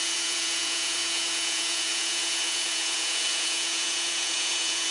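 Black & Decker power drill running at a steady, even-pitched whine as its bit bores a hole through the black plastic drone housing.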